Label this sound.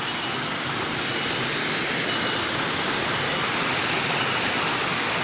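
stream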